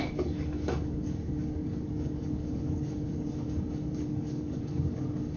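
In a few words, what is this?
distributor cap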